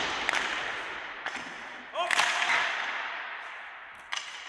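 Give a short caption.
Ice hockey shots in an empty indoor arena.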